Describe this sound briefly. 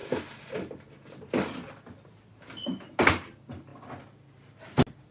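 Knocks and clicks of a screwdriver and a small battery-powered dog boundary unit being worked open on a workbench.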